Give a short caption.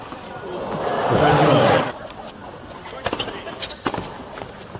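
Tennis rally on an indoor hard court: sharp pops of the ball off racket strings and its bounces, at irregular intervals.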